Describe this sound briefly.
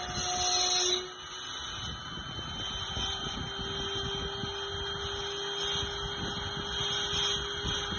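Water-cooled 1500 W spindle of a 6040 CNC router running with a steady high whine as it cuts outlines into a wooden cylinder on the rotary axis.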